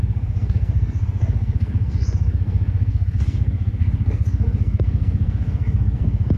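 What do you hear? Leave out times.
A steady low engine hum, like a motor idling.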